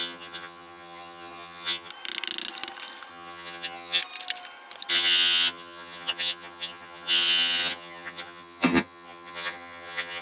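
Hammer striking a punch to drive the roll pin out of a Subaru 5-speed transmission's shift linkage joint: sharp metal taps every couple of seconds, with lighter metallic clinks between.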